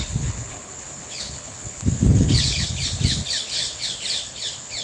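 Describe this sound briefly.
Lakeside forest ambience: a steady high insect drone runs throughout.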